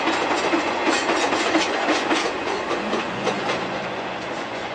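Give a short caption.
Chichibu Railway Woki 100 ore hopper wagons rolling past on the rails, their wheels clattering steadily over the rail joints.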